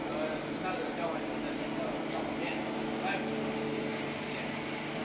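Steady machinery hum with several held low tones, from equipment running in a factory test lab, with people's voices talking over it.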